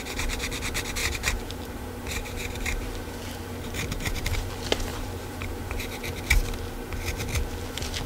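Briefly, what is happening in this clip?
Pencil scratching on a small carved wooden bee, drawing stripe lines around its body in short faint strokes with pauses between them.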